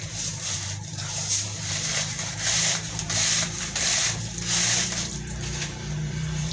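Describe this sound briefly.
Wire hand whisk stirring a thick, wet wholemeal wheat-flour batter in a plastic bowl, in repeated irregular wet strokes, over a steady low hum.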